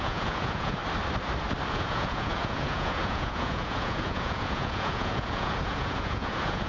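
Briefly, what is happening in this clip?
Steady wind and road noise of a car travelling at highway speed, heard on a camera mounted outside the car: air rushing over the camera and tyre noise from the asphalt, with no change throughout.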